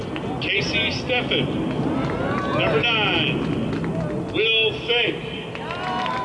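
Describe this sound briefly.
An aircraft passing overhead.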